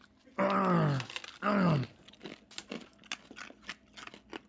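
Two drawn-out vocal sounds, each falling in pitch, then a string of sharp crunches as dry dog food kibble is chewed.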